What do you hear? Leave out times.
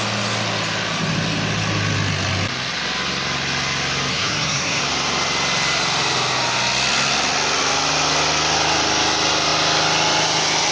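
Fiat 480 tractor's three-cylinder diesel engine running while towing a loaded trolley, growing louder as it comes closer. The engine speed shifts up and down as it manoeuvres.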